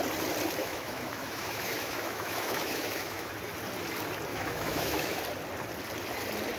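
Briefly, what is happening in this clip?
Brown floodwater rushing down a flooded tarmac street, a steady churning noise of fast-moving water.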